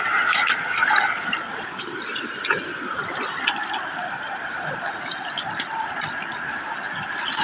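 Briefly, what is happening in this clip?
Feet wading through shallow floodwater, sloshing and splashing faintly.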